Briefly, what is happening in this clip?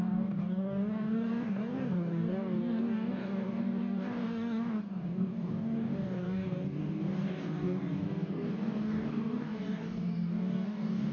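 Several autocross race cars on a dirt track, their engines revving hard, the pitch rising and falling over and over as they accelerate and lift, with more than one engine heard at once.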